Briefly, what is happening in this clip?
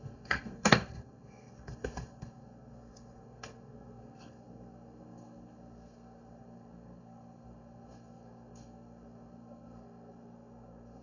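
Stainless steel rolling pin knocking and clacking against a wooden cutting board as dough is rolled out.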